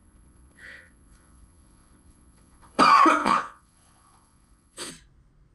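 A man coughing: a loud double cough about three seconds in, then one short, fainter cough about five seconds in.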